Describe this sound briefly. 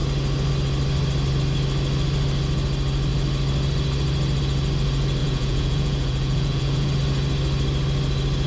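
Helicopter in steady cruising flight: a loud, unchanging drone of rotor and engine with a strong low hum and a steady rush of noise, no change in pitch or level.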